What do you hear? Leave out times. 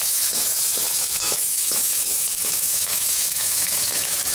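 Chopped onion dropped into hot oil with cumin seeds and dried red chillies in a kadhai.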